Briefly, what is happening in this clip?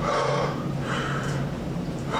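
A man's heavy breathing while doing bodyweight squats.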